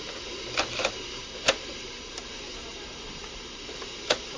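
A handful of sharp plastic clicks and clacks from a Magnavox boombox's cassette deck as a tape is loaded: the cassette set into the well, the cassette door snapped shut, and a transport key pressed on top. The loudest click comes a little over a second in.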